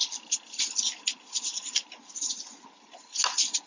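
Soft, irregular scratching and rustling of yarn drawn through stitches with a metal crochet hook, worked close to the microphone, with one sharper click about three and a half seconds in.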